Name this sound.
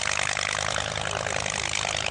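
propeller airplane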